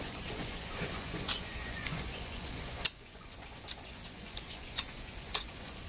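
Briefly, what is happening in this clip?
A person eating with their hands and chewing, heard as irregular wet smacking clicks over a steady background hiss.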